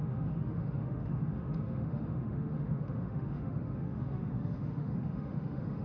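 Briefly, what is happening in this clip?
Steady low rumble of a car driving on a wet road, engine and tyre noise heard from inside the cabin.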